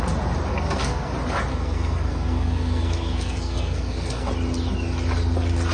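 Wind buffeting the microphone, with scattered light creaks and clicks, and a faint steady hum that comes in about two seconds in.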